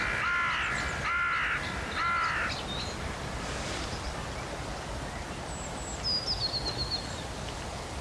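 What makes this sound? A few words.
bird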